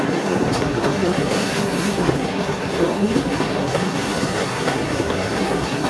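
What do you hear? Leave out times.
Railroad cars rolling past, their wheels clicking steadily over rail joints.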